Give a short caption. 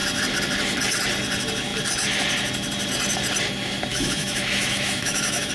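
Broad steel nib of a Diplomat Classic fountain pen writing fast on lined paper: a faint, continuous scratch of nib on paper that swells and dips with the strokes. The nib gives a touch of feedback but is not scratchy.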